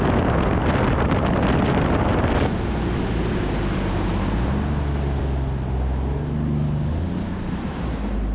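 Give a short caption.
Fishing boat underway on the lake, with heavy wind rushing over the microphone.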